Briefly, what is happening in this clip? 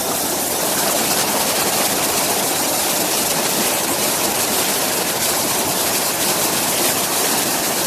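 Mountain stream running over rocky riffles and small cascades: a steady, even rush of flowing water.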